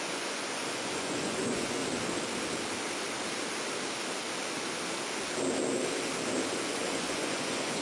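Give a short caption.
Strong dust-storm wind blowing steadily.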